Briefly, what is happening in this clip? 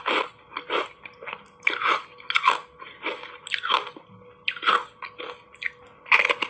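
Ice coated in matcha green tea powder being bitten and chewed, a rapid run of hard crunches one after another.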